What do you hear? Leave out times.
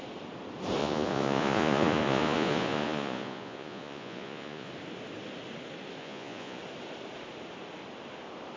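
Pacific Ocean surf breaking on a beach.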